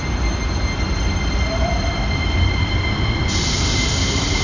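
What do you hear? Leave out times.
Keikyu 1000 series stainless electric train pulling out of the station over a steady low rumble.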